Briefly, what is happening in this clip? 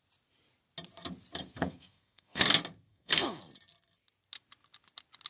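Impact wrench loosening the nipple cup lock nuts on a Ford 6.0L Power Stroke high-pressure oil rail. It runs in four pairs of short bursts, one pair per nut, with light metallic clinks of the socket on the nuts between them.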